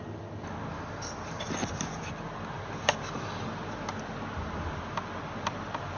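Steady hiss of a rain shower, with a handful of sharp ticks; the loudest tick comes about two and a half seconds in.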